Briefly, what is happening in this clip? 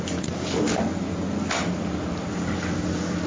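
Steady low mechanical hum.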